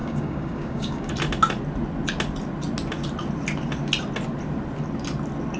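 Close-miked mouth sounds of chewing fresh cherries: scattered wet clicks and squishes, the loudest about a second in and about three and a half seconds in, over a low steady hum.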